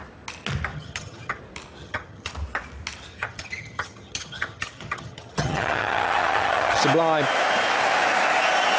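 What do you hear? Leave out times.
Table tennis rally.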